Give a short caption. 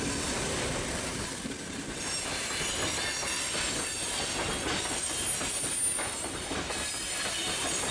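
Railway wagons rolling past at close range: a steady rush of steel wheels with repeated clacking over rail joints and thin, high-pitched wheel squeal.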